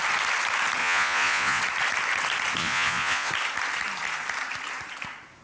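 Studio audience applauding, a dense patter of many hands clapping that fades away over the last second or so.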